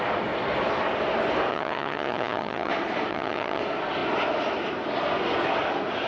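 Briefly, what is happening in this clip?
Boeing 737-400 airliner's CFM56-3 turbofan engines passing low overhead on landing approach: loud, steady jet engine noise.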